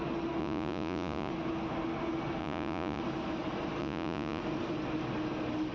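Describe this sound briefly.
Bus engine and road noise heard from inside the driver's cab while driving, a steady drone whose pitch sinks slowly.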